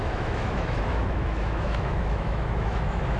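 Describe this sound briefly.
Steady wind rush and road noise from a moving motorbike, a loud, even rumble heaviest in the low end, with no let-up.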